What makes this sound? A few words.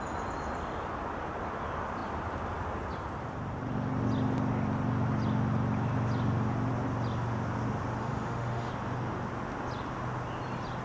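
engine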